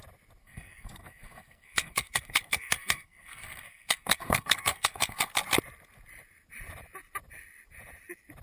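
Tippmann paintball marker firing two quick bursts of sharp shots, about one and a half and four and a half seconds in, over running footsteps and rattling gear on a dirt trail.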